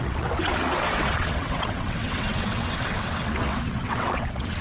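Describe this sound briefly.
Small waves washing at the edge of a sandy beach, with wind buffeting the microphone.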